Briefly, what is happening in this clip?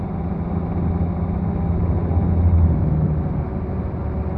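Cheerson CX-20 quadcopter's electric motors and propellers humming steadily, heard up close from the camera mounted on the drone.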